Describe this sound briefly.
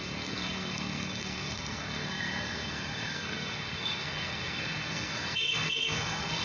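Road noise and a low engine hum from inside a moving car.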